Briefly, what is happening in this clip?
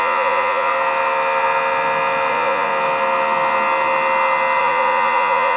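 Sound-fitted Hornby Class 92 model (LokSound 5 decoder, Legomanbiffo sound file) playing the electric locomotive's standing equipment sounds through its small speaker.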